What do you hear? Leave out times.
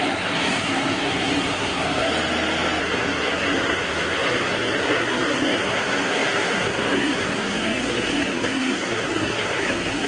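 New Holland tractors' six-cylinder diesel engines running under load as the tractors pull loaded forage wagons past, the engine note rising and falling.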